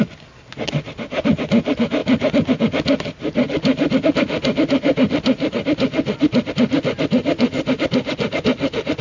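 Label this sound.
hand saw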